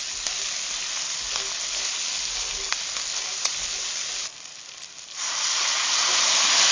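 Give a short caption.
Chopped shallot and garlic sizzling in oil in a stainless steel pan.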